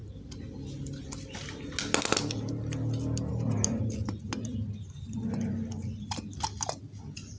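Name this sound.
rooster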